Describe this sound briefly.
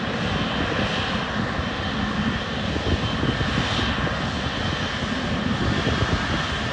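Boeing 777-300ER's twin GE90-115B turbofans at takeoff power as the heavy jet departs.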